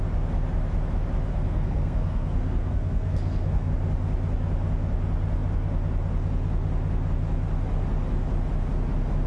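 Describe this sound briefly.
A towing vessel's engines running steadily under load as it tows an oil rig: a loud low drone with a fast, even throb.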